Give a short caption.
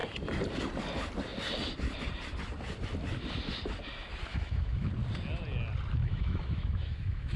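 Sea water sloshing and splashing around a camera held at the surface beside a kayak, with wind buffeting the microphone and many short splashes and knocks throughout.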